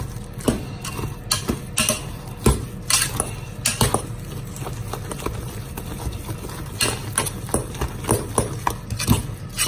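Metal potato masher pressing boiled potatoes in an enamel-lined pot, with irregular clicks and knocks of the masher against the pot, coming in clusters.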